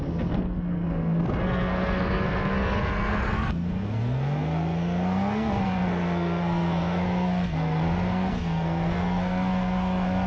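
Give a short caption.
Turbocharged RB20DET straight-six in a Nissan 240SX under hard acceleration on a dirt road.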